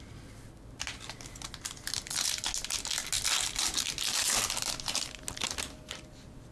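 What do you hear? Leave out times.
A trading card pack's wrapper being torn open and crinkled.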